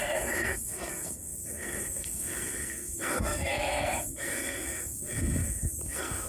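A person breathing heavily close to the microphone, a noisy breath in or out about every second, out of breath from the climb. Two soft low thumps come about three and five seconds in.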